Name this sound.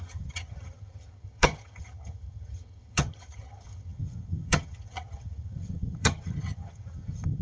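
pickaxe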